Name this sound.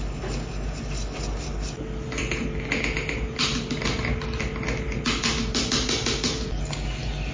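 glassware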